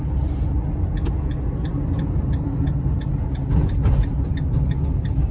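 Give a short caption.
Cabin noise of a delivery van being driven: steady engine and road rumble throughout.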